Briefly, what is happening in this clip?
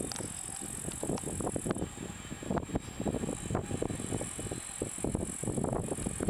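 Wind buffeting the microphone in uneven gusts, over the faint steady hum of a distant airliner's jet engines at low power.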